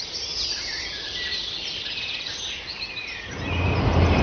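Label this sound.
street ambience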